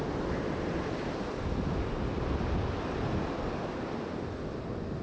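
Steady rush of ocean surf, with wind rumbling on the microphone.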